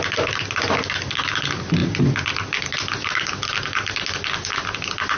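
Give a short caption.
Mustard and fenugreek seeds spluttering in hot oil in a small pan, a dense irregular run of sharp pops and crackles over the sizzle.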